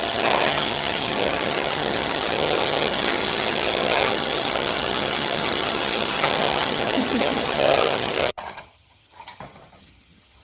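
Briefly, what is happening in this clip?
Vacuum cleaner running steadily on a tiled floor.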